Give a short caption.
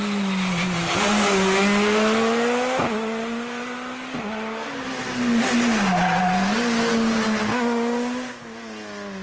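Škoda Fabia S2000 rally car's 2.0-litre four-cylinder engine at full throttle, its pitch climbing and dropping again and again as it shifts through the gears and lifts for corners, with a few sudden drops.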